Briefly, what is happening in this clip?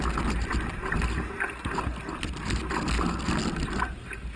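Mountain bike riding fast downhill over a rough, stony dirt trail: continuous tyre crunch and rumble over gravel and rocks, with the bike clattering over bumps. Wind buffets the mounted camera's microphone.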